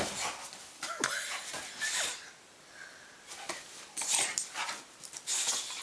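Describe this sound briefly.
Boxer puppy barking and making play noises in short, irregular bursts while racing around.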